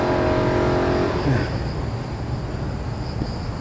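A motor vehicle's engine hums steadily, then fades out with a falling pitch about one and a half seconds in, over a low rumble. A pulsing insect buzz runs high in the background.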